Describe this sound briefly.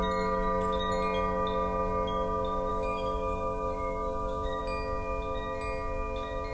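Hand-held tube wind chime tinkling with scattered, irregular high notes, over the long, slowly fading ring of a large singing bowl struck just before.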